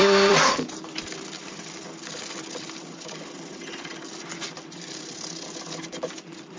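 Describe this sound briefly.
Belt grinder running steadily with a hardwood knife-handle scale being sanded against the belt.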